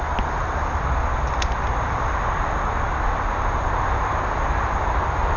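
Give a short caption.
A chorus of insects singing in a steady, high-pitched drone over a soft even hiss, with a couple of faint ticks.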